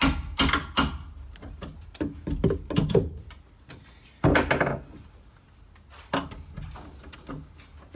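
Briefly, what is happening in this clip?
Claw hammer blows on nails in wooden framing as the nails are worked loose for pulling.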